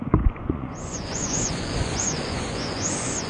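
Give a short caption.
Whitewater rapid of a high, flooded river rushing over a kayak.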